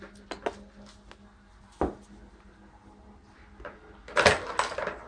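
Kitten batting the balls in a plastic tower-of-tracks toy: a few light clicks and knocks, then a louder rattling clatter about four seconds in.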